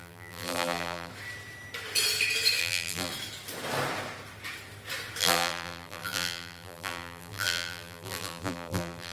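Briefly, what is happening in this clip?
Glassware and dishes clinking and knocking as they are handled on a counter: irregular clinks, some ringing briefly, over a steady low hum.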